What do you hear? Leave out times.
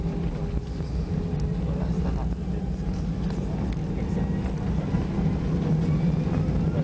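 Airbus A320 jet engines heard from inside the cabin.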